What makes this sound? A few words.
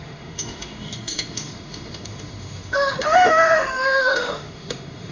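rooster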